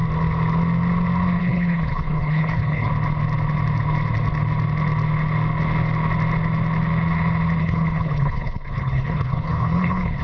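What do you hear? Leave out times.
Dirt bike engine running under way, heard close from the handlebars.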